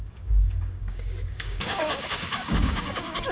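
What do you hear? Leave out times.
Miniature Australian cattle dog mother panting.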